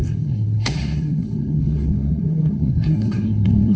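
A steady low mechanical hum, with a few light metallic clicks as a hex key works the tool-bit set screw in a line-boring bar.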